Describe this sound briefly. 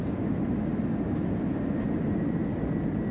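Steady cabin noise inside an Airbus A321 airliner descending to land: an even rush of engine and airflow noise with a faint high whine held throughout.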